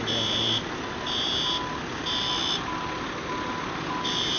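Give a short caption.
Fire alarm sounding in the temporal-three evacuation pattern.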